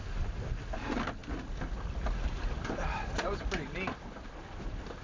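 Wind buffeting the microphone aboard a small boat at sea, a steady low rumble, with a couple of sharp knocks from gear handled on deck and faint voices.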